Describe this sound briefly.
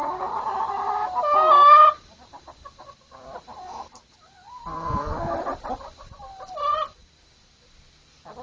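Backyard hens clucking and calling right at the microphone, in drawn-out calls and quick runs of short clucks.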